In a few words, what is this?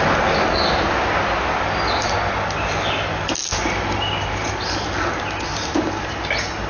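wire rope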